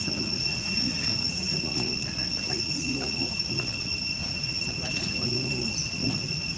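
A steady chorus of insects: several unbroken, high-pitched drones, each held on one pitch.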